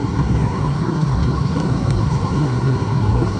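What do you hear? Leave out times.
Loud, steady rushing noise with a deep rumble underneath.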